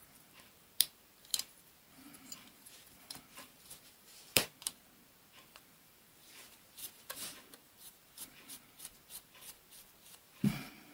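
Small steel parts of a miquelet flintlock and a screwdriver clicking faintly as the lock, clamped in a mainspring vise, is screwed back together. Scattered sharp ticks, one louder click about four and a half seconds in, and a duller knock near the end.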